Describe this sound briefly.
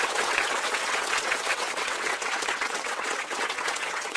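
Crowd applauding, many hands clapping steadily and slowly fading a little.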